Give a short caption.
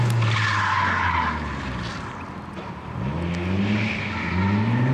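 A drifting car's engine revs up and down while its tyres squeal and skid.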